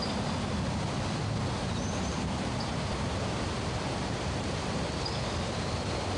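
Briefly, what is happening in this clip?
Steady outdoor background noise with a low rumble, with a few faint, short high chirps scattered through it.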